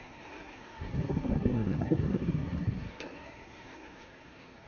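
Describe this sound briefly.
Small window-style air conditioner running with a steady hum and a faint thin whine.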